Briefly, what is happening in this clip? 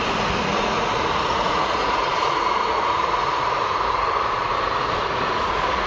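Radio-controlled model construction machinery running: a steady electric-motor and hydraulic-pump whine that slowly rises and falls in pitch over a low rumble.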